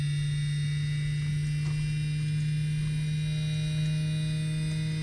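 Steady electrical hum with several faint, steady higher whines above it in a light aircraft's cockpit, the engine not yet started.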